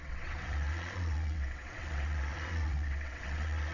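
Isuzu C223T 2.2-litre turbo diesel, freshly rebuilt, running and heard from inside the cab. It is a deep, loud rumble with a higher note that rises and falls about every second and a half.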